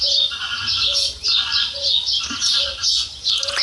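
A bird calling over and over, a short call about once a second.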